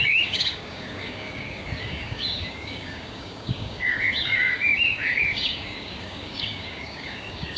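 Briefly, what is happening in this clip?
Garden birdsong: several songbirds chirping and trilling in quick, overlapping phrases.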